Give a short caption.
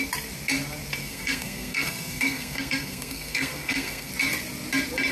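Metal spatulas chopping and scraping a cabbage mixture on a hot steel griddle: quick, irregular clacks of metal on metal over a steady sizzle, with a low hum underneath.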